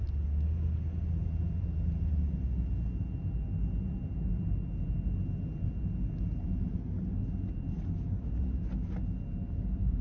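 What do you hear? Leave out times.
A steady low rumble of cars moving slowly along a dirt road, with a few brief clicks.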